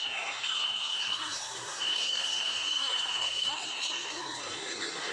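High-pitched trills, three in all: a short one at the start, another about half a second in, and a long one of about two seconds from about one and a half seconds in, over a steady background hiss.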